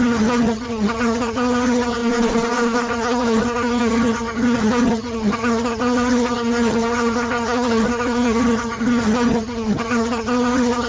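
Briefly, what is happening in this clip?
Flies buzzing: a continuous low, rich hum of beating wings, wavering in loudness.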